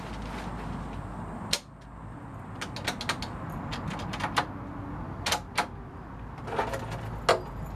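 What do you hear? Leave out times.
Gainsborough Trilock door lock being worked by hand: the lever handle and latch bolt snap back and forth in quick runs of sharp metallic clicks.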